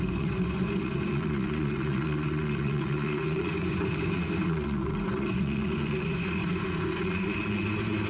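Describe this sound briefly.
Sherp amphibious ATV's diesel engine running steadily under load as it drives over snow, heard from beneath the hull.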